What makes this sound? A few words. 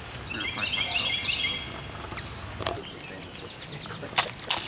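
songbird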